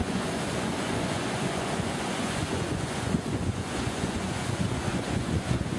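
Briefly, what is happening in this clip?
Heavy storm surf crashing and washing over a stony shore in a continuous rumble, with wind buffeting the microphone.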